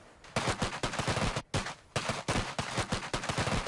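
Handgun fire from several shooters on a firing line, many shots a second overlapping in ragged volleys. It starts about half a second in, with a brief pause near the middle.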